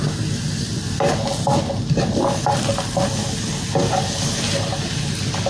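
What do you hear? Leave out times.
Chopped onion and garlic frying gently in oil in a nonstick pan, a faint steady sizzle.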